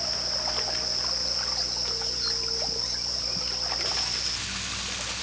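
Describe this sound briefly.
Natural forest ambience.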